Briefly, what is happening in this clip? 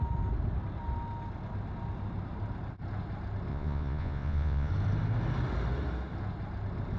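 Diesel engines of construction machines, a backhoe loader and a telehandler, running and revving, the engine pitch rising several times as they work. A reversing alarm beeps in short runs of a few beeps at intervals.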